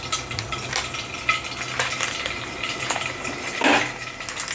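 Butter melting in hot oil in a pot, sizzling and crackling with many small pops. A sharp knock about four seconds in.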